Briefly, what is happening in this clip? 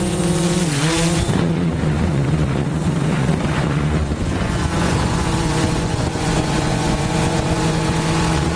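Motor and propeller of a small radio-controlled aircraft, heard from its onboard camera.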